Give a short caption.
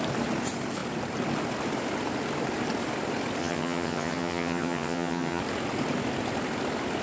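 Shallow river rapids rushing steadily over rocks.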